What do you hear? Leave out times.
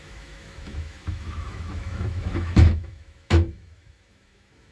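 A fibreglass boat console's door and hatch being handled, giving several sharp knocks and clunks over a steady hiss.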